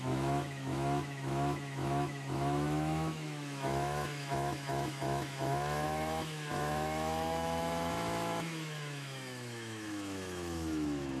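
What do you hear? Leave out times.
Kioritz RM311 brush cutter's 31 cc two-stroke engine revved hard several times.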